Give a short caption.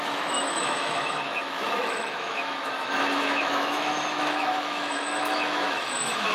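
Radio-controlled model excavator and dump truck working.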